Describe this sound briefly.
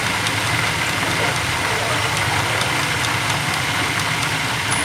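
Chopsticks beating eggs in a ceramic bowl.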